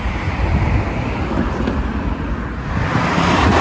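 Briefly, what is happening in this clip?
Street traffic.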